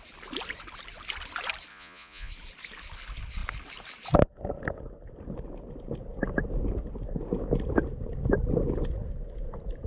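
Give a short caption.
Shallow seawater lapping over rocks.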